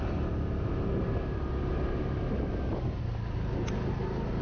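TVS Jupiter 125cc scooter's single-cylinder engine running while riding over a broken stretch of road, with wind buffeting the chest-mounted action-camera microphone. A single sharp click about four seconds in.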